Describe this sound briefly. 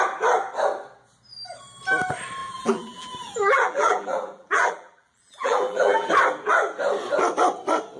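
Shelter dogs barking in their kennels, several at once and overlapping.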